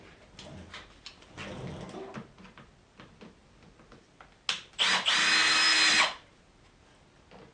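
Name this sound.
drill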